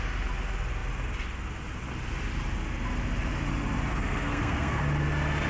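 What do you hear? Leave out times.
City street traffic.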